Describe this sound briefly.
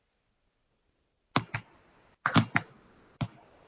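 Clicking of a computer mouse and keyboard.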